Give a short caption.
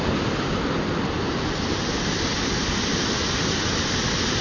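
Rushing water of a rocky mountain stream tumbling over boulders and small cascades, a steady rush.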